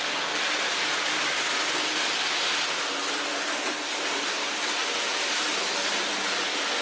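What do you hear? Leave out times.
N-scale model trains running on the layout's track: a steady hiss of small wheels on rail with a faint low motor hum.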